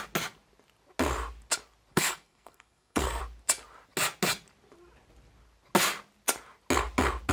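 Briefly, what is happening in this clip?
Domestic cats at play: a run of short rustling and thudding noises from scampering and scuffling.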